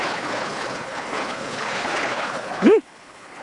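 Skis scraping and hissing over icy packed snow, with wind rushing on the microphone. About two and a half seconds in comes a short rising-then-falling yelp from a voice, the loudest moment, and then the rushing noise drops off suddenly.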